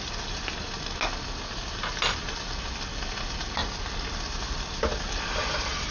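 Diced bacon sizzling steadily in a pot on a gas stove, with four sharp clicks as a metal spork is levered against the stuck lid of a glass jar of broad beans to break its seal before the lid is twisted off.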